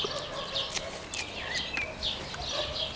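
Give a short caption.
Small birds chirping and twittering without pause in many quick, short notes, with a few clicks here and there.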